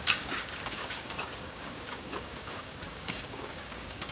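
Scattered light clicks and taps: a few close together near the start, one about three seconds in, and fainter ones between.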